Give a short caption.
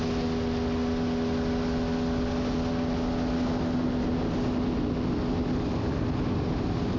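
Outboard motor on an inflatable boat running at speed, a steady engine hum over a rush of water and wind.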